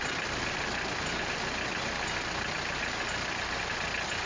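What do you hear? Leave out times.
Level-crossing warning bells ringing continuously and rapidly while the barriers are down, with vehicle engines idling underneath.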